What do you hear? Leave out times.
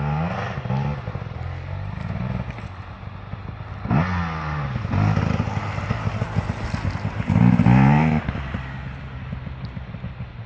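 Enduro dirt bike engine revving up and down as it is ridden over rough ground, its pitch rising and falling with the throttle.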